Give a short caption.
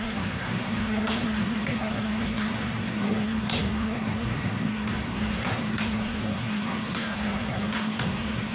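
Metal spatulas clicking and tapping on a hot teppanyaki griddle about a dozen times at irregular intervals, over a steady hiss and low hum.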